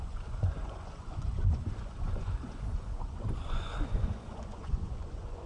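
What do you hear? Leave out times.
Wind buffeting the microphone on a small fishing boat, an uneven low rumble, with water lapping against the hull.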